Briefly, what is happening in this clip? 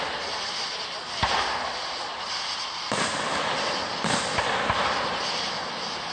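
Aerial fireworks shells bursting: about ten sharp booms at uneven intervals, some in quick pairs and triplets, over a steady background hiss.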